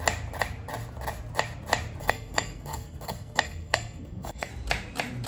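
Kitchen knife slicing small red onions on a wooden cutting board: the blade knocks against the board about three times a second, with a short pause a little past three and a half seconds in.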